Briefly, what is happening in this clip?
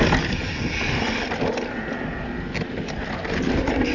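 Mountain bike being ridden along a dirt trail: steady tyre and wind noise on the rider's camera.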